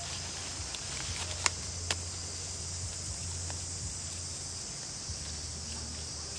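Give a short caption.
Steady high-pitched insect drone.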